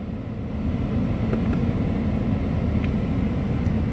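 Power-folding side mirror motors of a Mercedes-Benz S560 running, a steady low whir heard from inside the cabin through the closed side window.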